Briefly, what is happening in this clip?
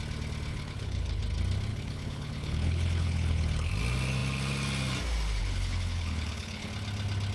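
Six-cylinder Wolseley engine idling while the car is manoeuvred at low speed.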